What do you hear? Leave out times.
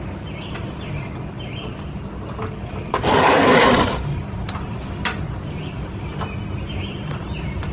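Light clicks and handling noises as the coolant drain screw is threaded back into the motorcycle engine by hand, over a steady low hum.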